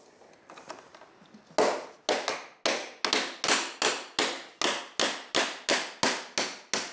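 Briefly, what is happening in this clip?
A mallet driving a wooden key into a timber scarf joint.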